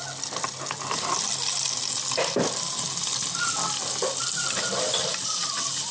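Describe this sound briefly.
Cut-up hot dog pieces sizzling as they fry in oil in a skillet, with a metal spoon stirring and clinking against the pan.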